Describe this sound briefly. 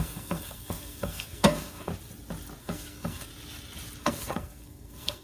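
Raw ground chicken being stirred into frying masala with a plastic spatula in a nonstick pan: irregular scrapes and taps of the spatula on the pan over a low sizzle, with a few louder knocks.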